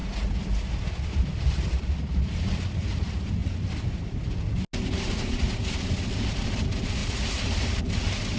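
Car cabin noise while driving through heavy rain: a steady low rumble of engine and tyres on the wet road, with wind buffeting the microphone and a hiss of rain and spray. The sound cuts out for an instant twice, once near the start and once about halfway through.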